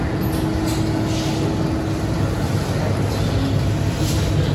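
Steady low rumble of shop background noise, with a faint steady hum that stops about halfway through.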